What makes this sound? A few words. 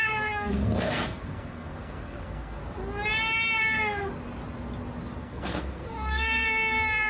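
cat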